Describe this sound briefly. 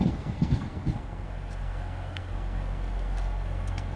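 Northern Rail Class 321 electric multiple unit pulling away.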